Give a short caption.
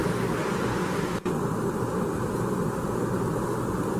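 Steady background noise, a mix of low hum and hiss.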